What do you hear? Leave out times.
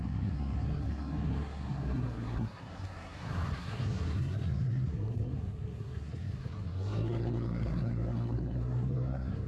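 A motor vehicle's engine running close by.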